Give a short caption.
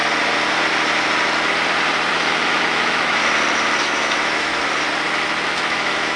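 Logging skidder's diesel engine running steadily at a constant speed.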